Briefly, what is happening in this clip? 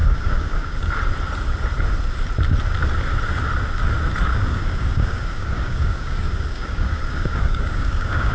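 Wind buffeting the microphone of a camera carried by a skier running down a piste, with the rumble and scrape of skis on packed snow and occasional knocks. A faint steady high whine sits above it.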